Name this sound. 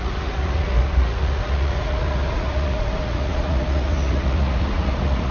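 car engine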